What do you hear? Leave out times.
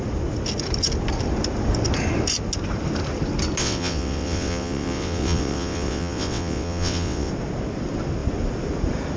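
Wind rumbling on the microphone.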